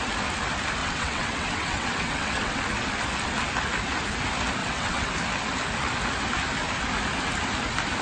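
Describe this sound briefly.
Steady rain falling, an even hiss of drops that holds level throughout.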